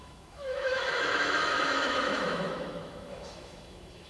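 A horse whinnying: one loud, long call of about two seconds that begins about half a second in and fades out.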